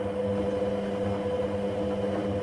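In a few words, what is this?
washing machine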